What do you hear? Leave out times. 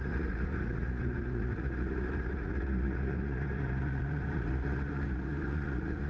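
Sports race car's engine at high revs, heard from the open cockpit.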